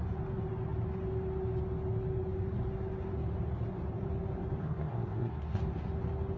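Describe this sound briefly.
Steady road and engine noise inside a car's cabin while it travels at speed on a dual carriageway, a low rumble with a constant droning hum over it.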